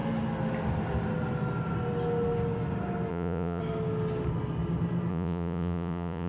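Duewag MGT6D low-floor tram's electric drive whining, the whine falling slowly in pitch as the tram slows and dying away about four seconds in, over a steady low hum from the car.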